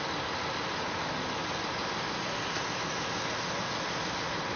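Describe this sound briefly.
A fire truck's engine running steadily under a constant rushing hiss.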